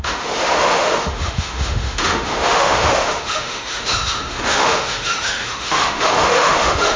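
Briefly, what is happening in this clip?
Steel trowel scraping tile adhesive across a rendered wall in repeated strokes.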